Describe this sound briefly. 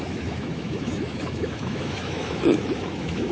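Steady rush of river water flowing past a concrete weir bank.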